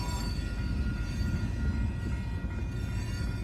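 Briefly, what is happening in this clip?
Loaded tank cars of a long freight train rolling steadily over a grade crossing: low rumble with wheel clicks and a steady high wheel squeal.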